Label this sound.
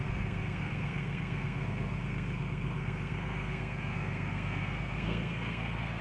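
boat engine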